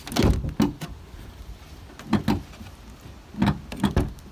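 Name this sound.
car bonnet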